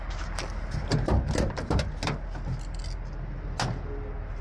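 Hino 268 truck's cab door being unlatched and swung open: a quick series of metallic clicks and clunks from the handle and latch in the first half, then one more sharp knock near the end.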